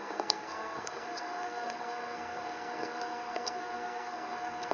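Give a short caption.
Kitchen knife cutting soft food on a wooden cutting board: soft squishy cuts with a few sharp taps of the blade on the board.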